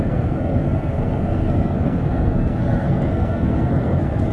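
Steady low rumble of a car driving, heard from inside the car.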